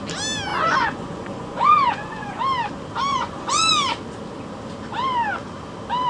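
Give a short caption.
Very young kitten mewing over and over.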